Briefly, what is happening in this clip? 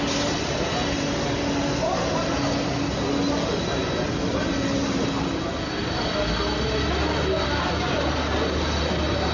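Jet engines of a Boeing 787 Dreamliner running, a steady high-pitched whine over a rushing noise.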